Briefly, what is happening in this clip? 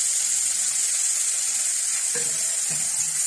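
Grated onion frying in hot oil with whole spices in a kadai.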